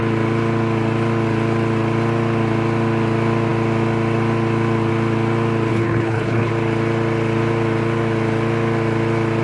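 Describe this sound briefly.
Briggs & Stratton engine on a Craftsman walk-behind lawn mower running at a steady speed, its pitch unchanging throughout.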